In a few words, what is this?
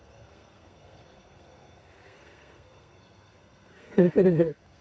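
human voice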